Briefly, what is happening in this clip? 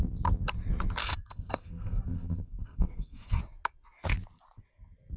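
Beretta 1301 12-gauge semi-automatic shotgun: handling clicks as it is loaded and readied.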